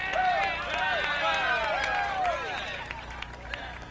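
Several people's voices calling and whooping over one another, pitches sliding up and down, without clear words, over a steady low hum.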